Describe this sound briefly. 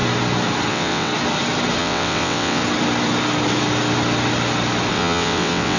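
Glass edging and polishing machine running with a steady mechanical hum and a high whine as a mirror sheet is fed through for edge grinding.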